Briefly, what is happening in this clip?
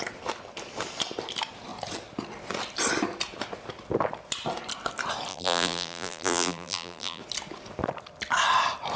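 A person eating goat's head meat by hand, sucking and biting it off the bone: a dense run of short wet smacks and clicks.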